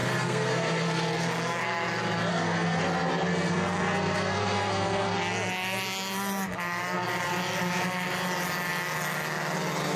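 Several mini stock race cars running laps together on an oval track, their engines loud and held at high revs. The pitch rises and falls in the middle as cars pass by.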